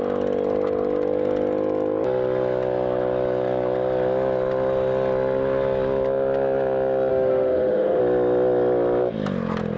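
Small motorcycle engine running at a steady high rev under throttle while riding, with a change in its note about two seconds in. The revs drop off suddenly near the end as the throttle is closed.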